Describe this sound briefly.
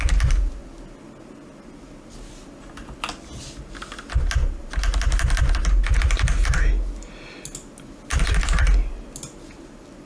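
Computer keyboard keys pressed in short clusters of quick strokes.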